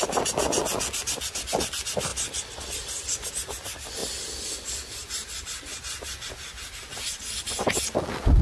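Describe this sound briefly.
A hand rubbing a small pad over the painted raised relief of a fish-shaped plaque, making soft, irregular scratchy strokes with pauses between them.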